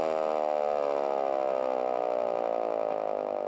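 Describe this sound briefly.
Two Federal Signal Model 2 electromechanical sirens winding down together, their tones beating against each other as the pitch falls and the sound fades.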